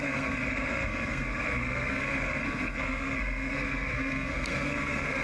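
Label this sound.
race car engine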